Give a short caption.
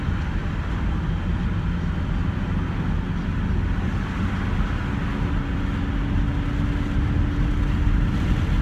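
Steady low rumble of tyres, engine and wind heard inside a van's cabin at motorway speed.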